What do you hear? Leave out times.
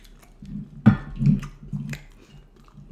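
Close-up mouth sounds of eating duck curry by hand: wet chewing, lip smacks and biting in an irregular stream of short clicks, with a few louder bites or crunches along the way.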